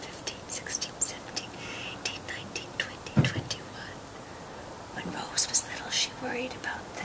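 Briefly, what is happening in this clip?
A woman whispering softly, scattered hissy 's' sounds with little voice behind them.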